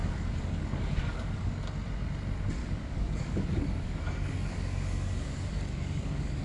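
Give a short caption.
Tatsuo wheeled excavator's diesel engine running steadily as it digs, its note swelling now and then as the boom and bucket work, with occasional knocks and clatter of stone.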